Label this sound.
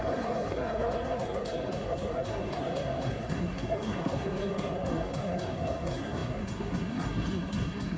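steam train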